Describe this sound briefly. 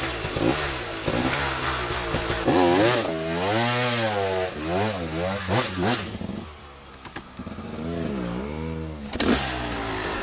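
Enduro dirt bike engine revving up and down in short throttle blips.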